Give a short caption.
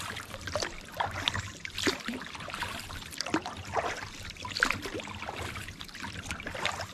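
Kayak paddling: water trickling and dripping off the paddle blades, with many small irregular splashes.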